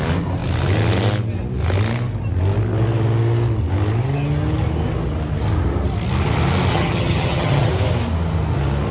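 Several demolition derby cars' engines revving hard together, their pitch repeatedly rising and falling as they accelerate and back off.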